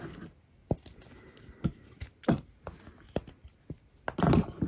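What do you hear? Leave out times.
Handmade toy moth figures knocked and rubbed against each other and the tabletop by hand.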